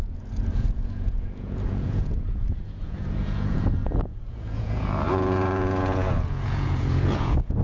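Arctic Cat Wildcat side-by-side's engine running steadily under way across rough ground, with a higher pitched tone held for about a second about halfway through. Wind buffets the microphone near the end.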